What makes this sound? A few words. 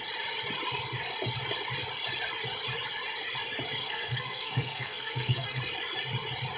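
rain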